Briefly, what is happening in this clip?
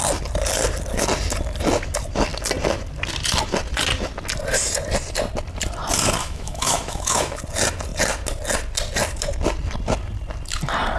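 Crisp papad (poppadom) being bitten and chewed.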